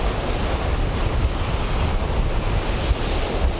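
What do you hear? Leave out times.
Wind buffeting the microphone in a steady low rumble, over small waves breaking and washing on the shoreline.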